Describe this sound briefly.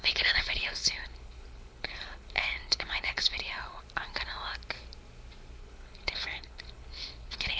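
A woman whispering close to the microphone in phrases with short pauses.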